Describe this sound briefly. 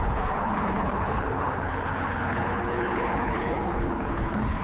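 Steady low rumble of a running motor with wind on the microphone and a faint hum running through it.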